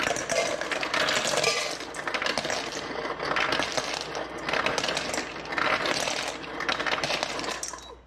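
Ice cubes clattering and clinking against each other and a bowl for an ice bath, in repeated bursts that stop about seven and a half seconds in.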